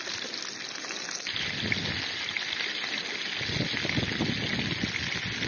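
Steady sizzling hiss of fresh grayling fillets frying in a pan. About a second and a half in the sound shifts abruptly, and from about three and a half seconds a low, gusting rumble joins the hiss.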